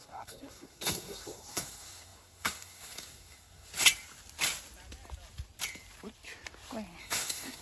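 Knife chopping through cassava stems: several sharp, irregular cuts, the loudest about halfway through.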